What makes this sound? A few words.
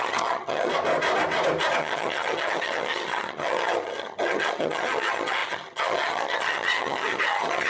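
power tool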